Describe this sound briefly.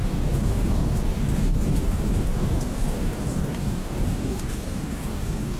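Heavy rain falling steadily, with rolling thunder.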